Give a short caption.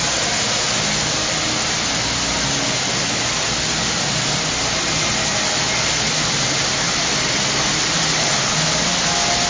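Steady, even rushing of artificial waterfalls pouring into a large indoor aquarium tank.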